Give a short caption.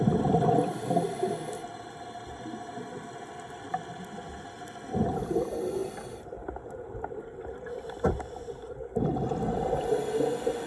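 Scuba regulator exhaust bubbles heard underwater.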